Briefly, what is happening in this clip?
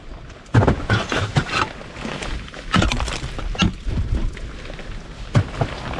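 Ice axes and crampons striking into waterfall ice during climbing.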